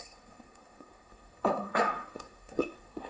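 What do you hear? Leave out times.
Metal spoon and fork clinking and scraping against a ceramic plate while mixing rice: a dozen or so separate knocks.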